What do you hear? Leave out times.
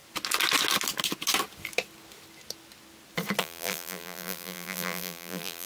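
Close hand-handling noises.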